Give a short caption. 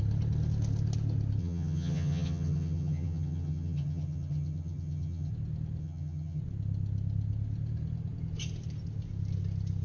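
Vintage Ford tractor engine running steadily as the tractor drives across the yard. It grows louder as it passes close.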